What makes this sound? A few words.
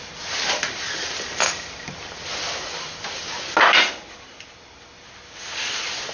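cordless drill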